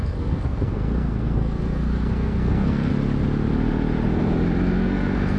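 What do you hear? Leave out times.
Motorcycle engine running under way, its pitch drifting up and down with the throttle.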